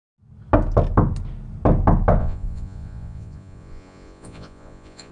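Knocking on a wooden door: two quick groups of three knocks, about a second apart, followed near the end by a brief soft swish.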